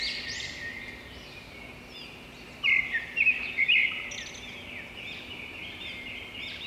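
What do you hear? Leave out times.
Birdsong.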